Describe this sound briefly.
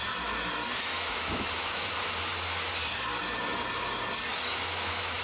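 DeWalt jobsite table saw running steadily as a Trex composite deck board is fed through the blade, ripping it lengthwise into strips.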